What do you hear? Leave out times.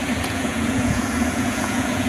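Steady hum of a wind turbine's machinery running inside the tower, with an uneven low rumble of wind on the microphone.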